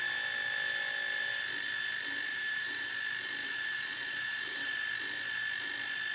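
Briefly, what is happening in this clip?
Milling machine spindle running a face mill across a cast connecting-rod cap, trimming the big-end parting face.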